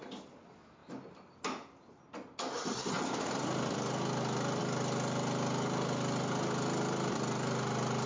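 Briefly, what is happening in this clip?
A few knocks.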